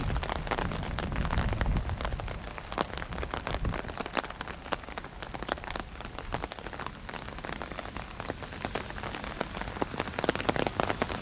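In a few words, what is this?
rain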